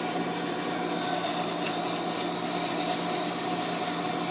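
A steady background hum with a faint hiss and no distinct events.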